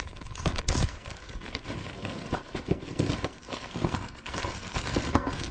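A clear plastic zip-top bag crinkling and rustling, in dense irregular crackles, as it is handled and opened.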